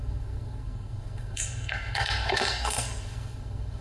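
A quick cluster of short clicks and rustles, starting about halfway through and loudest about two and a half seconds in, over a low steady hum.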